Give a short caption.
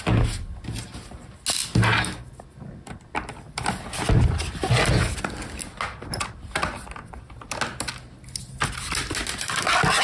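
Irregular clicks, taps and knocks from hands and a screwdriver working on a gaming laptop's bottom case and shifting the laptop about on a desk.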